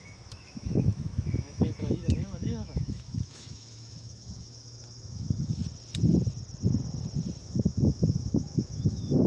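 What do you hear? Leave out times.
Steady high chirring of insects.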